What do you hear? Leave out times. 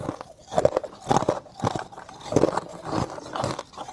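Frost-coated ice discs being bitten and chewed, crunching in a dense, steady run of sharp cracks.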